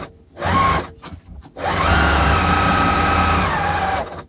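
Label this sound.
sewing machine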